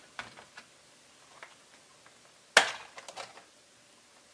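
Small clicks and knocks of a diecast toy train being handled on a plastic toy turntable and track, with one sharp clack about three seconds in followed by a few lighter taps.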